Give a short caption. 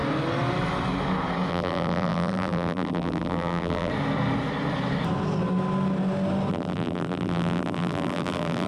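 Several pre-1980 banger racing cars' engines running together, pitches rising and falling as they rev and lift off in the pack.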